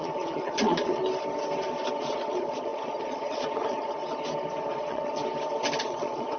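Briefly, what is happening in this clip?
A steady mechanical hum with several fixed tones, with bed linen being handled over it.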